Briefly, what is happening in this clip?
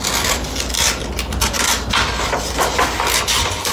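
Scissors cutting through brown paper in a run of short, irregular snips.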